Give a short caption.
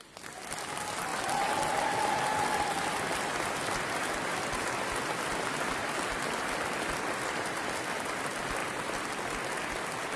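Audience applause.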